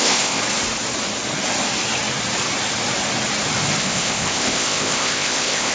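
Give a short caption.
Istobal M'Start rollover car wash running its brush wash: large rotating brushes spinning against the car amid spraying water, over a steady motor hum.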